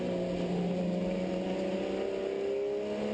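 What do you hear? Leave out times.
HQ Holden race car's six-cylinder engine heard from inside the cabin under racing load, its note climbing slowly in pitch through each long stretch.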